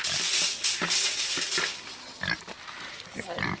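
Dry feed poured from a plastic bucket into a wire crate, a rattling hiss lasting about two seconds, followed by a few short grunts from a boar.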